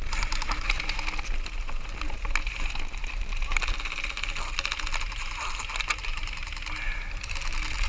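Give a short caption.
Airsoft guns firing across an open field, heard as scattered sharp clicks and short rapid strings of shots, over a steady rumble of wind on the microphone.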